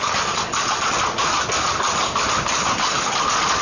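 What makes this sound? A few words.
horse hooves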